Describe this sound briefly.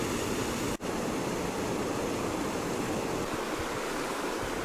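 A shallow mountain river rushing over stones.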